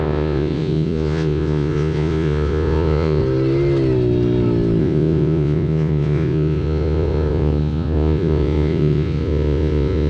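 Yamaha TT-R110 pit bike's small single-cylinder engine running under way, loud, its pitch rising and falling several times as the throttle opens and closes.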